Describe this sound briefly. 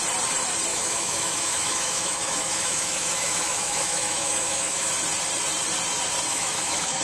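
Large band sawmill running, its blade cutting lengthwise through a log as it is fed through: a steady, high-pitched noise with no let-up.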